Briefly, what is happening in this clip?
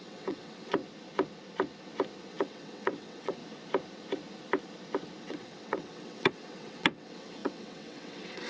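Diced food sizzling in a frying pan on a propane camp stove, with a spatula stirring and tapping against the pan a few times.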